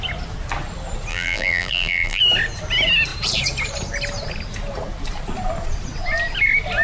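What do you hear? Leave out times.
Several birds singing and chirping, with short trills and calls.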